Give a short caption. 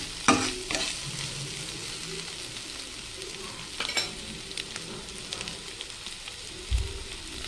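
Mutton chukka frying in a kadai with a steady sizzle, stirred and scraped by a perforated steel spatula.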